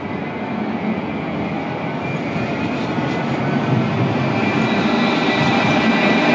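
Luas tram, an Alstom Citadis light-rail vehicle, approaching on street track: a steady running hum with a faint high whine, growing gradually louder as it comes closer.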